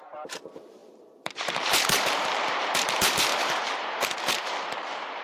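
9 mm M17 pistols firing on a range: a shot or two in the first second, then from about one and a half seconds in, a rapid run of overlapping shots from several shooters with echo between them, ending abruptly.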